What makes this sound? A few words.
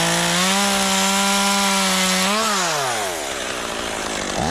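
chainsaw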